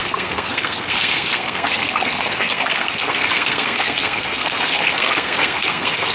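A dense crowd of common carp churning at a pond's surface: a steady crackle of many small splashes and water slapping, a little louder from about half a second in.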